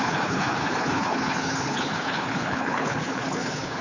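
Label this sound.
ambient noise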